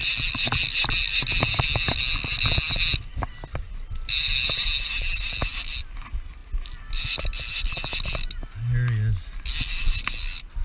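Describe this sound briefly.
Fishing reel's drag buzzing in four runs as a hooked salmon pulls line off.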